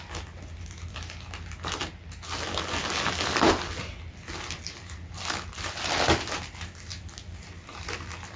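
Packaging crinkling and rustling as a mailed package is opened and handled, with a sharp click about three and a half seconds in and a softer one a few seconds later.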